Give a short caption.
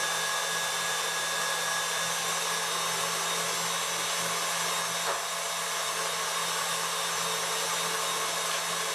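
KitchenAid stand mixer running steadily, its wire whisk beating an egg-white meringue with sugar syrup and gelatin into marshmallow mixture. A constant motor hum and whine.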